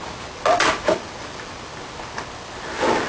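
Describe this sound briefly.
Scattered taps and knocks of a metal square and tape measure being handled and set down on plywood, with short scratches of a pencil marking lines on the wood.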